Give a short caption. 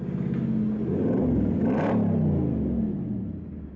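Mercedes-Benz G500's V8 free-revved while standing, heard through a Fili-Tek sport exhaust with side-exit tailpipes: about six throttle blips, each rising and falling in pitch, with the engine dropping back to idle between them.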